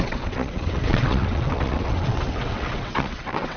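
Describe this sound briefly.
Heavy wind noise buffeting the microphone during a fast downhill run, mixed with a constant low rumble and dense rattling clatter over rough ground.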